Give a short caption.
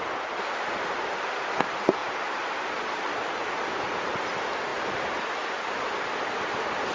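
Steady rushing of a river flowing over rocky shallows.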